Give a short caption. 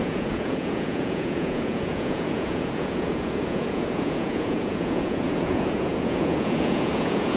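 Sea surf breaking and washing in over concrete seawall blocks.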